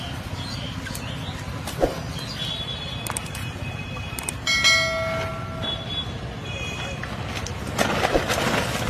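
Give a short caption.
Indistinct voices and the rustle and handling noise of fish being picked out of a fishing net, in irregular bursts.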